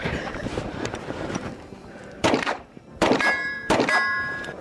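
Three gunshots from a 9mm Kriss Vector carbine, a little under a second apart. The second and third are each followed by the ringing of a struck steel target.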